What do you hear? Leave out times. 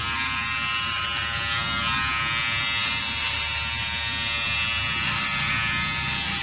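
A Nova electric beard trimmer buzzing steadily as it is run along the jaw and neck, cutting the beard shorter.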